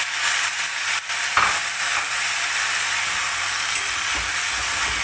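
Chopped cassia tora leaves sizzling steadily in a hot pan just after a little water is poured in, while a steel spoon stirs through them; one knock about one and a half seconds in.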